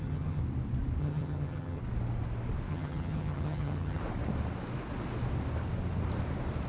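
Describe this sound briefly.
Outboard motors of small center-console boats running through rough surf: a steady low engine drone under the rush of breaking waves and wind on the microphone.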